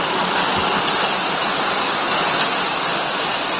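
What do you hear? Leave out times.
Heavy storm rain pouring down: a loud, steady, dense hiss.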